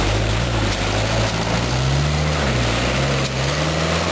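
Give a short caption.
Series Land Rover pickup's engine running off-road, its revs rising and falling again and again as the throttle is worked through the mud.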